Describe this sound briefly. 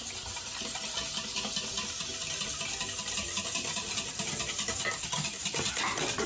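Wire whisk beating a runny egg, milk and melted-butter mixture in a stainless steel bowl: a fast, continuous clatter of wires scraping and tapping the bowl.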